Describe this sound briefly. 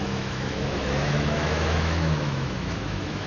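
Motor vehicle engine running at close range on the street.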